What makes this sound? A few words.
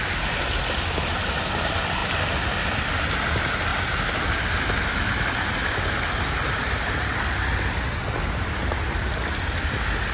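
stream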